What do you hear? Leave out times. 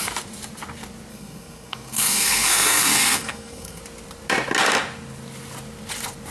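A sheet of paper sliced with a sharp Shureido kama blade.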